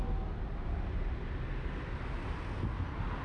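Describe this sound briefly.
Road noise from a car driving slowly through town traffic: a steady low rumble with a hiss above it.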